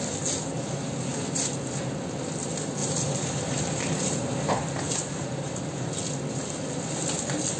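Hands kneading a crumbly, floury içli köfte dough mixture in a plastic basin: faint soft squishing and rustling, with one sharp click about four and a half seconds in.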